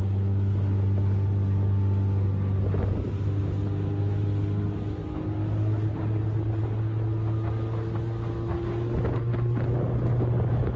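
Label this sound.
outboard motor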